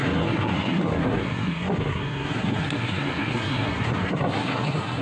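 Motorcycle engine running steadily at cruising speed, with wind noise on the microphone.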